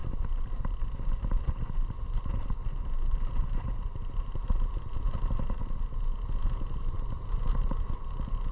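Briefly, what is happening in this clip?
Motorcycle under way at a steady pace: the engine runs continuously with road and wind noise and a steady droning tone, with no change in speed.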